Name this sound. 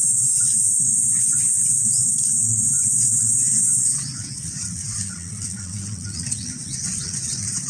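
insects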